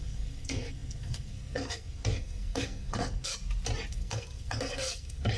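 A spatula stirring and scraping in a metal wok, striking the pan in quick irregular strokes about three a second, over the sizzle of onion, garlic and ginger sautéing in oil.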